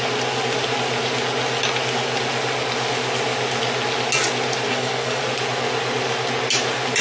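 A metal spoon clinks a few times against a steel wok while simmering curry is stirred, over a steady low hum.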